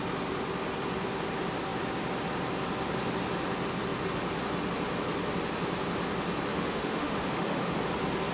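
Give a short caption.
Steady drone of a running web offset press and pressroom machinery under a hiss.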